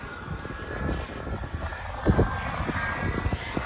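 Turbine engine of a radio-controlled model jet in flight overhead: a steady rushing roar with a faint high whine, growing slightly louder. Wind buffets the microphone.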